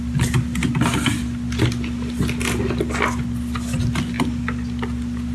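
Cardboard packaging being handled: scattered light taps, scrapes and rustles as a boxed soap-making kit is lifted out of a shipping box, over a steady low hum.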